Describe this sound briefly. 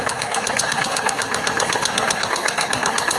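Kubota RD85 single-cylinder diesel of a Quick G1000 Boxer hand tractor running under load as the tractor works through deep paddy mud, a steady fast knocking beat.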